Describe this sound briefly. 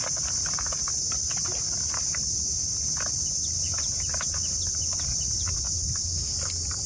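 Gloved hands sorting the catch in a plastic bucket.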